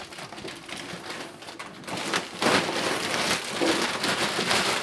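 Plastic shrink wrap crinkling and crackling as it is pulled off a cardboard box, softer at first and louder from about two seconds in.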